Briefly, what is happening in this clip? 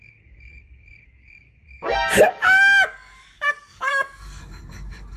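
A voice letting out loud, high-pitched yelps and cries in two clusters.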